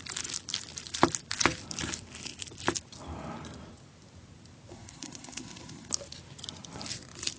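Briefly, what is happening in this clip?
Wooden spoon mixing sticky cooked rice with butter and soy sauce in a ceramic bowl: a dense run of small clicks, scrapes and sticky crackles.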